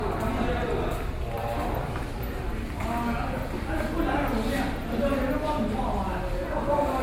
Buddhist Temple, Luzhou, New Taipei City - walking in the Temple
Buddhist Temple, Walking in the temple each floor, Binaural recordings, Sony PCM D50 + Soundman OKM II